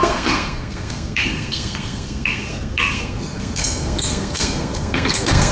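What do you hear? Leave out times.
Metal parts clinking and knocking irregularly as a steel burner tube is fitted into the side port of a small propane metal-melting furnace and its hose fitting is tightened with a wrench; a few of the knocks ring briefly.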